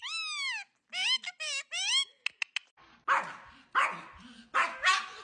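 A small dog barking several times in an excited burst at a squirrel outside a glass door, starting about halfway through. Before it come a few high squeals that rise and fall in pitch.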